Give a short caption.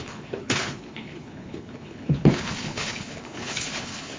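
Close-miked eating sounds.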